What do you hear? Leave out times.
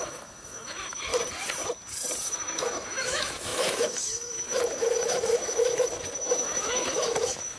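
Electric motor and gearbox of a scale RC rock crawler whining in stop-start throttle bursts as it climbs a steep rock crack, its tyres scraping and scrabbling on the rock.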